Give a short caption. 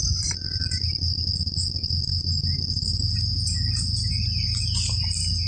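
Swollen, muddy river rushing fast over its bed.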